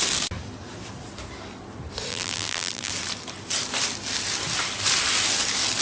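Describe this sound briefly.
Saree fabric rustling and swishing as it is handled and unfolded, in irregular bursts.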